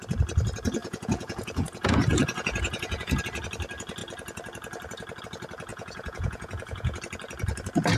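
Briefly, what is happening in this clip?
Mesh net fish trap being handled in a small boat: faint handling sounds.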